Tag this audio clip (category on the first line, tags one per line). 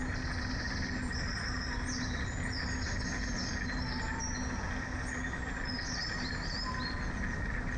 Soundscapes > Nature
artistic-intervention
field-recording
phenological-recording
sound-installation
weather-data